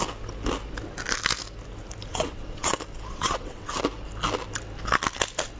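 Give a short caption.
Close-miked biting and chewing of crisp-skinned pork belly.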